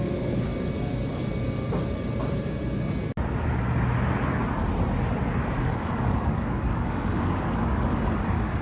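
Road traffic noise: a steady wash of cars passing on a city street, strongest after a cut about three and a half seconds in. Before the cut there is a steadier, quieter hum with a few faint held tones.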